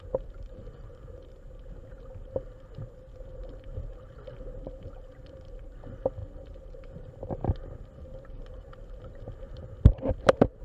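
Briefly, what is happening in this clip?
Underwater reef ambience picked up by a camera in its housing.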